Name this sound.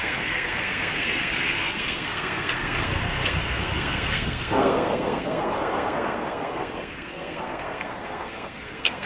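motorbike traffic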